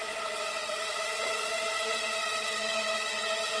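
Racing quadcopter's Emax MT2204 2300KV brushless motors spinning Gemfan 5x3 three-blade props: a steady buzz of several tones that holds its pitch.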